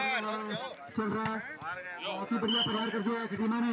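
A man's loud voice calling out, with long drawn-out vowels, and a single sharp knock about one and a half seconds in.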